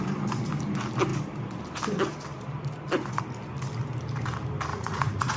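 Piglet biting and chewing at grapes, making irregular clicks and smacks, several in quick succession about five seconds in.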